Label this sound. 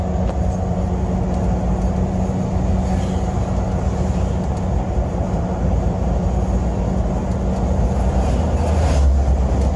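truck engine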